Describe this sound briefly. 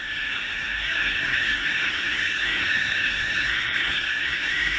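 Steady wind rush on the microphone of a Yamaha YBR125 motorcycle riding at speed, with the bike's single-cylinder engine faint underneath.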